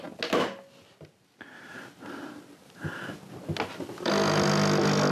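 A few clicks as the Nescafé Dolce Gusto capsule machine is handled, then about four seconds in its pump starts with a loud, steady buzz, brewing a hot chocolate pod.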